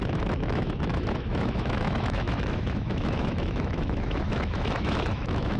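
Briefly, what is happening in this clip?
Loud, steady wind buffeting on the microphone of a camera on a moving touring motorcycle, with the bike's engine and tyre noise blended into the rush.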